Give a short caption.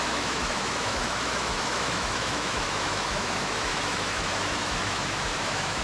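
Fast-flowing stream rushing steadily: a loud, even wash of moving water.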